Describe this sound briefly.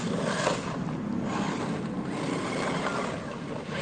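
Radio-controlled buggy driven hard on loose gravel.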